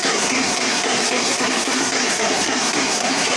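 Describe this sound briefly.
A 100 lb Reiter air hammer pounds a bar of hot 1045 steel in a rapid, steady run of blows, drawing out an axe drift.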